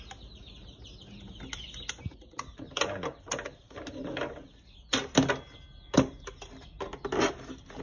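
Clicks, taps and knocks of a cut-open electric can opener's stainless-and-plastic housing being handled and set against a metal table top, irregular, with the loudest knocks between four and a half and six seconds in. A chicken clucks faintly in the background.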